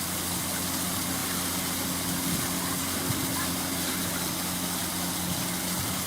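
Steady low machine hum over a constant hiss.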